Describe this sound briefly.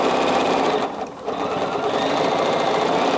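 Bernina 790 Plus sewing machine stitching at free-motion quilting speed through a quilt, with the Bernina Stitch Regulator (BSR) foot setting the stitch rate to the movement of the fabric. The stitching stops and starts several times.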